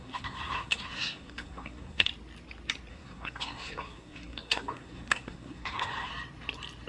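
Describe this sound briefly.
Close-miked person chewing mouthfuls of a soft-bun hamburger.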